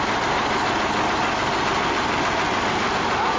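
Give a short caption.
Diesel engine of a Swaraj farm tractor running steadily.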